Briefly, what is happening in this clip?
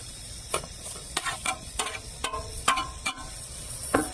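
Chopped tomatoes frying in hot oil in a metal pan, sizzling steadily, while a metal spoon stirs them with repeated clicks and scrapes against the pan.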